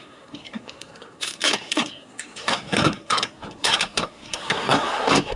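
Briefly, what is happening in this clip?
Camp kitchen gear clinking and rattling as it is rummaged and lifted out of an aluminium storage box.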